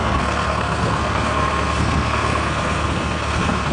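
Heavy vehicle engine idling steadily.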